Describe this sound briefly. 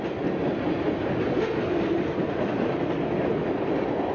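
CN freight train of covered steel-coil cars and tank cars rolling past at speed: a steady rumble and clatter of wheels on the rails.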